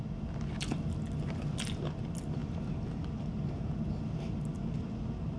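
A person chewing a mouthful of burger close to the microphone, with a few soft wet mouth clicks over a low steady hum.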